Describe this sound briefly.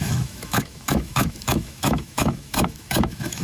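Cleaver chopping celery stalks on a wooden chopping board.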